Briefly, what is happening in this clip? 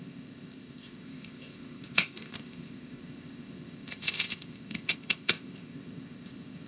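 Hands handling a cardboard CD digipak: scattered rustles and scrapes of card and paper, with a few sharp knocks.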